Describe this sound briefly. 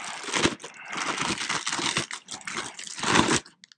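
Clear plastic bag crinkling and rustling in irregular bursts as it is handled and pulled off a radio transmitter, with a few sharp clicks among them.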